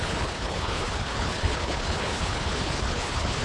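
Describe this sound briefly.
Waterfall, water falling and rushing steadily and evenly.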